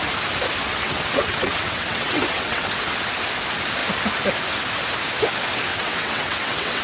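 Steady rush of water cascading down the steps of a large fountain.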